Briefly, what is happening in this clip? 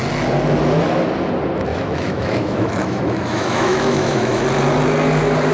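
Grave Digger monster truck's supercharged V8 engine revving hard and continuously, its pitch rising and falling over and over as the throttle is worked.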